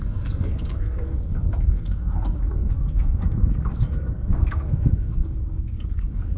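Small splashes and drips of water at the side of a small boat, over a steady low rumble.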